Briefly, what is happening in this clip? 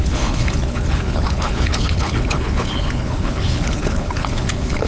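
An old dog chewing a piece of steak on a concrete path, with many small scattered clicks and smacks of teeth and jaws.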